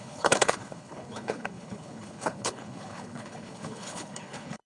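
Skateboard clattering on concrete during a trick attempt: a quick burst of sharp knocks about half a second in, then a few lighter scattered clicks. The sound cuts off abruptly near the end.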